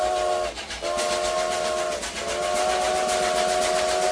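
Steam locomotive whistle blowing three blasts, each a chord of several tones: a short one, a longer one, then a long one held on, each sagging in pitch as it ends. Under the whistle runs the steady noise of the moving train.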